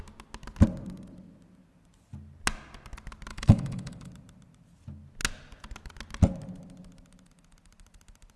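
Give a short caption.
Paper percussion: a series of sharp hits on paper, each ringing out briefly.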